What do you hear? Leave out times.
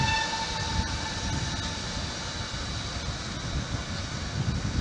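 Locomotive running away along the platform track with a low rumble.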